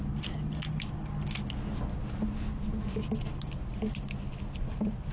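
Scattered light clicks and small knocks of metal and plastic as a lugged cable is handled and fitted onto an alternator's battery terminal, over a low steady hum.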